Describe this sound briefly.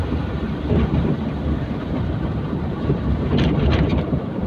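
Steady low rumble of a car's engine and tyres on the road, heard from inside the cabin while driving, with a few short knocks.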